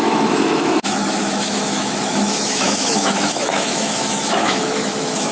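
Steady, loud hissing rush with a faint hum beneath it. The sound drops out for an instant about a second in.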